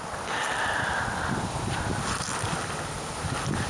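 Wind rumbling unevenly on the microphone, with a couple of faint rustles.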